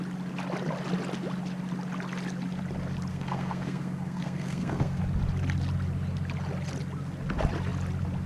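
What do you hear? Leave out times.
Sea kayak being paddled across calm water: the paddle blade dipping in and dripping, with irregular small splashes and clicks.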